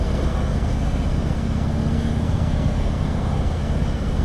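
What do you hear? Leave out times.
Harley-Davidson Road King's V-twin engine running steadily at road speed.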